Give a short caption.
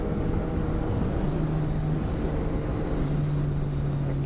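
Motorcycle engine running while riding.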